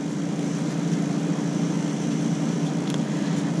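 Steady low hum with an even hiss from room ventilation, such as a fan or air-conditioning unit, running without change.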